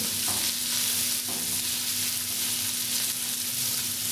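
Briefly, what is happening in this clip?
Beef mince sizzling as it fries in oil and ginger-garlic paste on a hot non-stick tawa, with a wooden spatula scraping and turning it a few times. A low steady hum runs underneath.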